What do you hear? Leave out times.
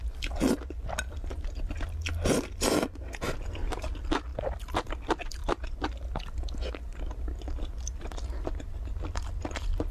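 Close-miked eating: noodles being slurped up and food being chewed, with many irregular wet clicks and smacks of the mouth. A steady low hum runs underneath.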